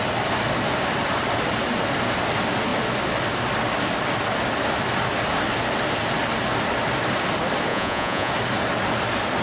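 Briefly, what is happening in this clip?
Steady, even rushing noise with no breaks, like falling water.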